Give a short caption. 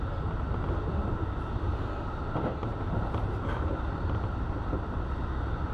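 E233-series electric commuter train running at speed, heard from inside the front car: a steady rumble of wheels on rail, with a few faint clicks.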